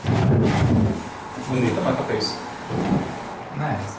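Indistinct voices talking in the room, loudest about half a second in, with a little handling noise.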